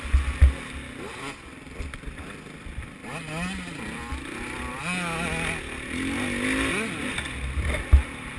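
Yamaha YZ125 two-stroke motocross bike engine heard onboard, revving up and down repeatedly as it is ridden around the track. A few sharp low thumps come near the start and again near the end.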